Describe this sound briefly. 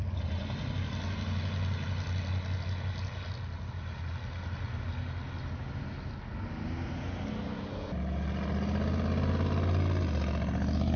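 Classic cars driving past one after another, their engines running as they pull away down the street.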